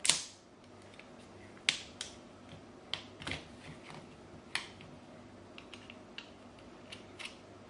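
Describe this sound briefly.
Screwdriver working a jubilee clip (worm-drive hose clamp) on a washing machine's plastic drain hose, loosening it: irregular small metallic clicks and taps.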